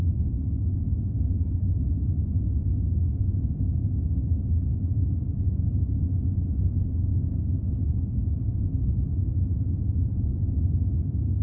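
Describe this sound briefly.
Steady low rumble inside the passenger cabin of a Boeing 787 airliner while it taxis.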